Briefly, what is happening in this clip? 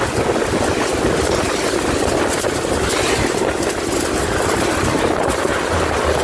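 Motorcycle riding along a road.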